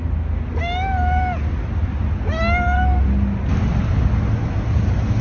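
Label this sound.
cat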